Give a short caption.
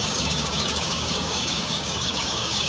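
Steady road traffic noise.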